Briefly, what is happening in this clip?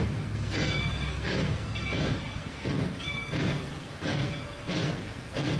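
Steam locomotive Reading & Northern 425, a 4-6-2 Pacific, working hard as it pulls away.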